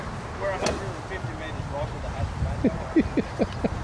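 Golf driver striking a teed ball: one sharp click about a second in. About three seconds in, a quick run of short falling calls, several a second, from an unseen source.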